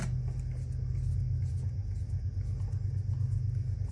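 A steady low hum, with a couple of faint clicks as a screwdriver tightens a terminal screw on a four-way wall switch.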